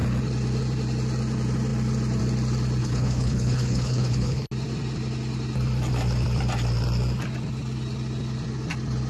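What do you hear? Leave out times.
Backhoe loader's diesel engine running steadily under load while the backhoe digs soil.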